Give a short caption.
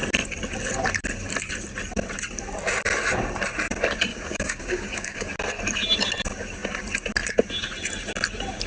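Close-miked eating sounds: chewing and wet mouth smacking of rice and curry eaten by hand, a steady stream of irregular smacks and clicks.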